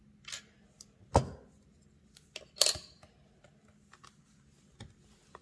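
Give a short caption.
Scattered light taps and clicks of 3D-printed plastic leaf cutters being pressed into a sheet of polymer clay and handled on a hard work board.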